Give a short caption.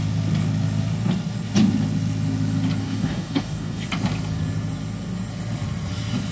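Steady low engine drone.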